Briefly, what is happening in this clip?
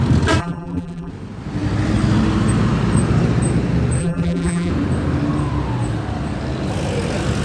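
Road traffic on a city street.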